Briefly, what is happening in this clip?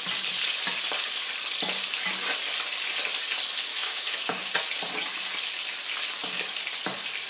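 Sea bass pieces sizzling in olive oil in a nonstick frying pan.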